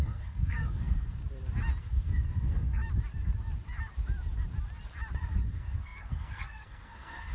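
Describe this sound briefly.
A chorus of snow goose calls: many short, high honks overlapping without a break, over a steady low rumble of wind on the microphone.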